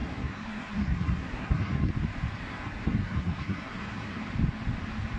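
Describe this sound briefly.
Gusty low rumble of moving air buffeting the microphone, over a faint steady hum.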